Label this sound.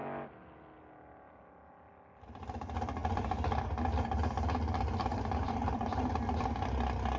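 drag boat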